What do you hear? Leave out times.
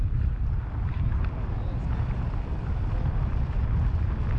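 Wind buffeting a pole-held action camera's microphone on a tandem paraglider as it launches and flies: a loud, rough low rumble that swells and eases.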